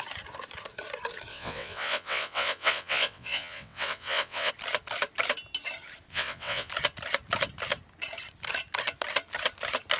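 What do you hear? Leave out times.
Light spoon taps.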